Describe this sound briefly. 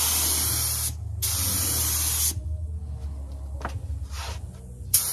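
Gravity-feed air spray gun spraying epoxy primer onto bare sandblasted steel wheels.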